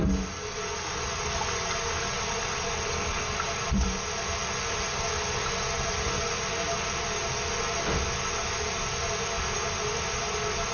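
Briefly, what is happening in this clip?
Water running from a kitchen faucet into a stainless steel sink, a steady hiss.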